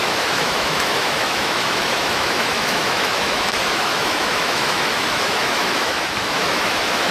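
Steady rushing of a woodland creek, with one faint click about three seconds in.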